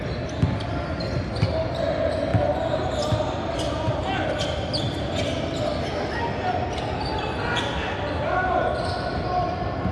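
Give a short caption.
A basketball being dribbled and bounced on a hardwood gym court during play, with players and spectators calling out and chattering throughout.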